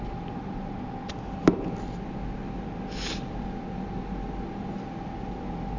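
Steady background hum and low rumble of room noise, with a single sharp click a little under one and a half seconds in and a brief hiss about two and a half seconds in.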